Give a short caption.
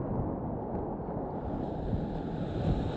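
Whitewater creek rapids rushing loudly around the kayak, heard close to the water from the boat.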